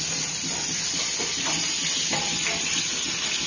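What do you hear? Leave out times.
Stinging catfish (shing) frying in hot oil in a pan: a steady sizzle, with a few sharp knocks and scrapes of a spatula against the pan as the nearly done pieces are handled.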